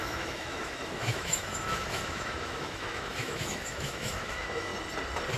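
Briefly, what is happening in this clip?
Amtrak passenger train cars rolling past at speed.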